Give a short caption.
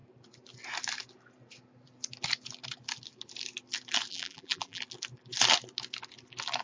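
Foil trading-card pack wrapper crinkling and crackling in quick, irregular bursts as it is handled and torn open by hand.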